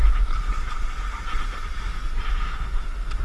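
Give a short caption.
Wind buffeting a body-worn action camera's microphone during a run down a ski slope: a heavy low rumble that swells louder a few times, over the steady hiss and scrape of the rider sliding on snow.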